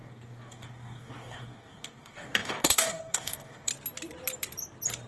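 Metal hand tools clinking and clicking against the hub of a trike's side wheel as the axle nut is worked with locking pliers and a wrench: a loud cluster of clinks about halfway in, then a string of scattered sharp clicks.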